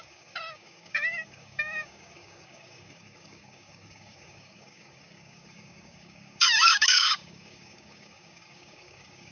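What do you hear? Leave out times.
Green junglefowl cock giving its rapid 'ngekek' cackle.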